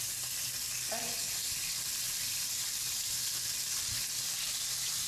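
Shrimp and squid sizzling steadily as they fry in hot oil in a pan.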